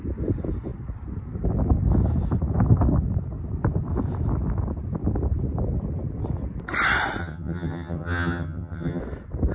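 Wind buffeting the microphone with a low rumble over a hiker's irregular footsteps crunching on snow and rock, with a couple of short hissing bursts near the end.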